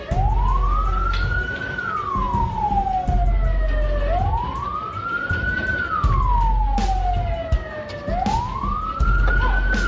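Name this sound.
siren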